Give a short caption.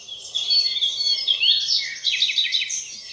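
Dense chorus of songbirds chirping and singing.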